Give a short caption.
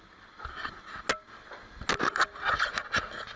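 Arc welding inside a steel fuel tank: a crackling hiss broken by several sharp metallic knocks and pops.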